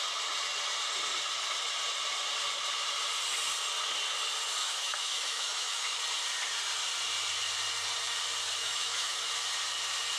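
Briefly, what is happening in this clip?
Large sawmill band saw ripping lengthwise through a long timber slab: a steady, loud, hissing saw noise of the blade in the wood, unbroken throughout.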